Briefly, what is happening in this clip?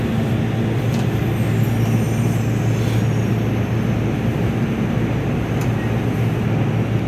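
Yokohama Municipal Subway 3000R-series train heard from inside a motor car, slowing as it runs into a station: a steady low rumble of the running gear.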